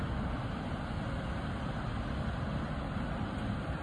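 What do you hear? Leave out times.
Class 156 Sprinter diesel multiple unit standing with its underfloor Cummins NT855 diesel engines idling steadily.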